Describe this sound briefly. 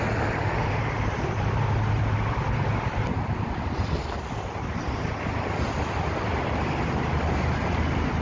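Street traffic: cars passing on the road, with wind rumbling on the phone's microphone.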